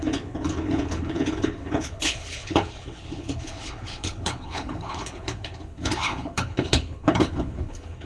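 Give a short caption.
Irregular clicks, taps and light metallic clatter of a screwdriver and small valve and pilot parts being worked against a stainless steel stovetop pan.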